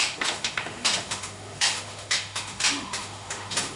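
Xiangqi disc pieces clacking down onto a wooden board and against one another, with a chess clock button pressed: a string of sharp, unevenly spaced clicks.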